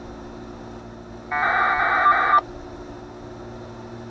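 A 2 m packet radio data burst, the warbling two-tone buzz of 1200-baud AFSK, from an Icom VHF mobile transceiver's speaker. It is one burst about a second long, starting a little over a second in, over a faint steady hum, as the Winlink station connects and exchanges messages with the gateway.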